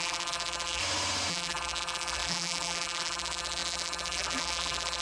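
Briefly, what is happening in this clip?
Speedcore over a club sound system: a rapid, unbroken run of distorted kick drums under a harsh, noisy layer of distortion.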